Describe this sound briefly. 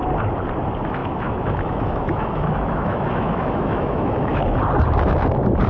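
Ocean water rushing and splashing against a surfboard, heard from a camera mounted on the board, with wind buffeting the microphone.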